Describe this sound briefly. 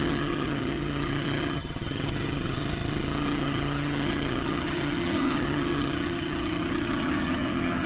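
KTM 250 XC-F single-cylinder four-stroke dirt bike engine running under load on a trail ride, the revs rising and falling as the throttle is worked. A few sharp knocks from the bike striking the ground.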